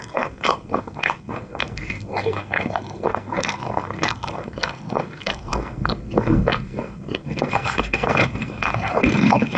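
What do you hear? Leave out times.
A man eating close to the microphone: a steady stream of wet chewing, biting and lip-smacking sounds as he chews mouthfuls of paratha with potato sabji.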